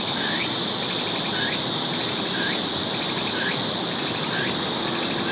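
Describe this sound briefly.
Steady high chorus of chirping insects.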